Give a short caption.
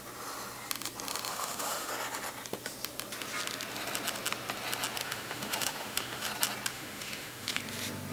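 Coloured pencil scratching across sketchbook paper in short, uneven strokes as a design is drawn.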